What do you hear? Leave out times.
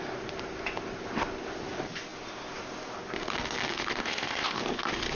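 Knife cutting through a sugar-coated, cream-filled yeast croissant on a wooden board.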